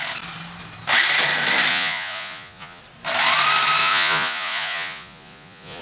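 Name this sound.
power drill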